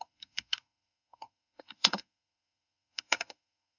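Computer keyboard being typed on in short, irregular spurts of key clicks with pauses between them. The loudest run comes a little after two seconds in, and the clicks stop about three and a half seconds in.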